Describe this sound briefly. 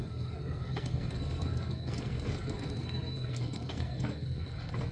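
Single-seat chairlift rattling and clicking as it rides along its haul cable, over a steady low rumble.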